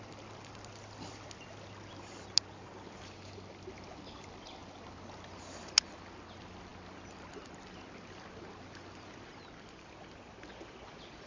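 Steady rush of a fast-flowing, swollen river, with two sharp clicks from a baitcasting reel, about two and a half and six seconds in.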